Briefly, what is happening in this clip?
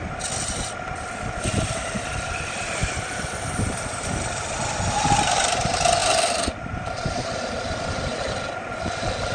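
Electric wood lathe running with a steady hum while a hand-held turning tool cuts and scrapes the spinning redwood blank in repeated stop-start passes, with a rasping sound of wood shavings coming off.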